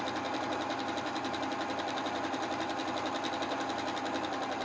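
Janome domestic sewing machine running steadily at a fast, even stitching rhythm during free-motion stitching, its needle going up and down while the fabric is moved by hand.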